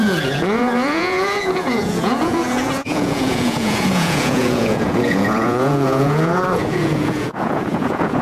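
Rally car engines revving hard as the cars pass, the pitch repeatedly climbing and dropping with gear changes and throttle lifts. The sound breaks off abruptly twice, and after the second break there is only a fainter, rushing engine sound with no clear pitch.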